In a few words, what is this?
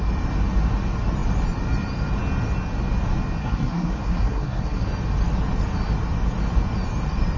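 freight train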